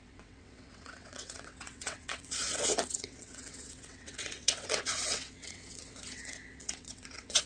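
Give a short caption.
Scissors cutting through thin vellum by hand, with faint, irregular snips and short rasping cuts and the sheet crinkling as it is turned.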